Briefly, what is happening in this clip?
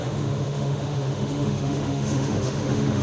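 Late model stock car's V8 engine running at speed.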